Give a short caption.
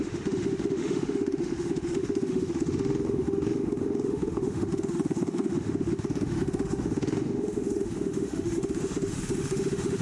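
A mini dirt bike's small engine running as it rides along the road, with wind rushing over the microphone.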